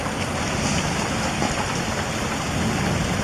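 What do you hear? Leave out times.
Steady hiss of heavy rain with low rolls of thunder rumbling several times.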